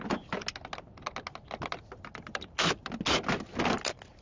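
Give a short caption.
Metal parts of a scrap microwave oven clinking, knocking and scraping as it is dismantled by hand and its transformer and magnetron are pulled out.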